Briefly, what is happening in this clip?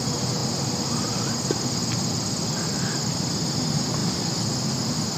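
Steady, faint chorus of insects such as crickets, a continuous high-pitched trill with a few faint clicks.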